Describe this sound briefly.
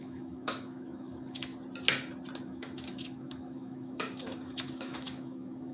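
Scattered clicks and taps of a metal spoon against a ceramic bowl and of a duckling's bill pecking at corn grits on paper, over a steady low hum.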